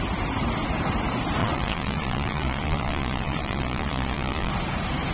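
Flood torrent rushing steadily over boulders, a loud even rush of water with a heavy low rumble.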